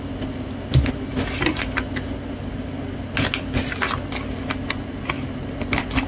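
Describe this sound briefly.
Folded colour paper being handled, pressed flat and creased by hand, with scattered crinkles and light taps.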